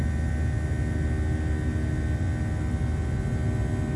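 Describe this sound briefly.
Boeing 737-800's CFM56-7B turbofan engines heard inside the cabin from a window seat over the wing during the climb after takeoff. It is a loud, steady drone with a low rumble and a constant high whine.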